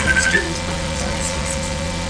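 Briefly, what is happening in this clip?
Steady electrical mains hum on the meeting-room audio system.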